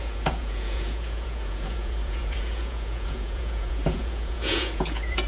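Low, steady sizzling of a stir-fry in a frying pan, with a few light clicks of a utensil against the pan.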